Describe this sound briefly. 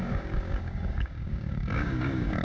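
Motorcycle engine revving up and down again and again while riding, with scattered knocks and clatter.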